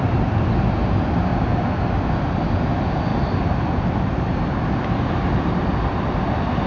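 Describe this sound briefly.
Steady, even rumble of a distant Boeing 747 jet airliner flying overhead, over outdoor urban background noise, with a faint steady high whine.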